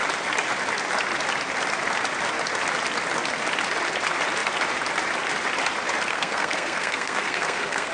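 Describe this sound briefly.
A large audience applauding steadily, a dense and even wash of many hands clapping that holds its level throughout.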